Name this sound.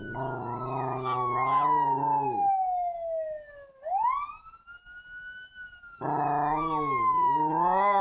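siren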